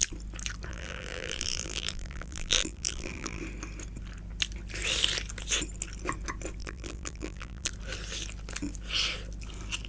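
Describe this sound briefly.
Close-miked eating: wet chewing, lip smacks and scattered crunches as mouthfuls of food are taken by hand and chewed.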